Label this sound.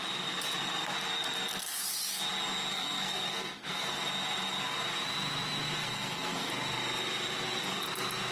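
motor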